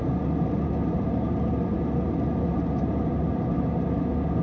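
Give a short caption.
Cabin noise of an Airbus A321 in flight, heard from a window seat.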